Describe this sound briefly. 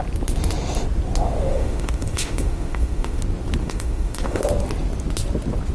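Campfire burning wood, crackling with irregular sharp snaps and pops.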